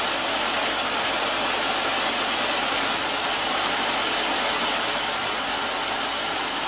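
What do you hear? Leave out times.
Sawmill machinery running steadily while sawing a large log into slabs.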